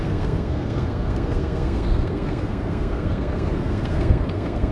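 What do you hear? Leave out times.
Steady low rumble of outdoor urban ambience, with a few faint clicks here and there.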